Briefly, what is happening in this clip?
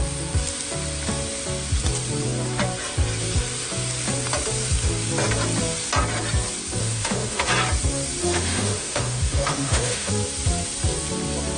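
Steak, shrimp and vegetables sizzling on a hot steel flat-top griddle, with a metal spatula repeatedly scraping and clacking against the cooking surface as the stir fry is tossed.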